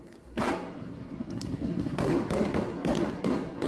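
Aerial fireworks bursting overhead: one sharp bang about half a second in, then a rapid string of cracking bangs from about halfway on.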